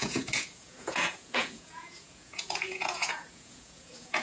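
A few sharp little clicks and a soft scrape of small metal and plastic parts as fingers fit and tighten a small screw in the base of an electric kettle.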